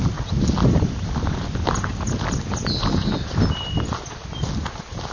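Footsteps walking across a mown, dry grass field: a steady run of soft low thuds.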